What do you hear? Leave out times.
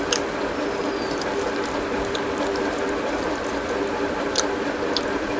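Fingers squishing and mixing rice with curry gravy on a steel plate, with a few sharp clicks, over a steady low hum.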